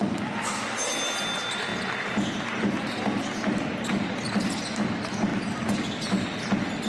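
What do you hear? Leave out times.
Live basketball arena sound.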